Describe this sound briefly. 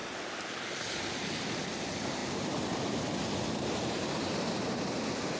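Small waves washing up over a sand-and-shingle beach and draining back through it, a steady rush of surf that swells and eases.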